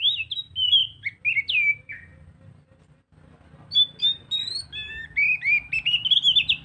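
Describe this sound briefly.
Anis macan thrush singing loudly in bursts of quick, varied twittering phrases separated by short pauses.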